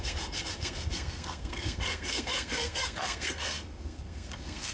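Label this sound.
hoof rasp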